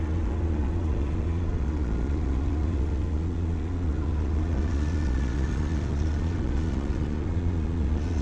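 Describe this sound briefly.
Kubota compact tractors' diesel engines running steadily under loader work.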